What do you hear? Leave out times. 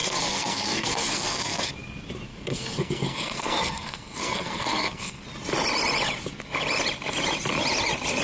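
Small electric motor and gearbox of a 1/24-scale FMS FCX24 Power Wagon RC crawler whining in short start-stop bursts as it drives.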